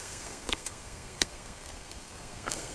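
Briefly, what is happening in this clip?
Small wood campfire under a grate of cooking chicken wings, giving a few scattered sharp pops and crackles over a faint steady hiss.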